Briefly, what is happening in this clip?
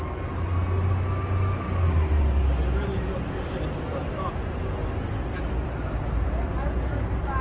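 Street traffic at an airport curb: the low rumble of idling and passing vehicles swells and eases.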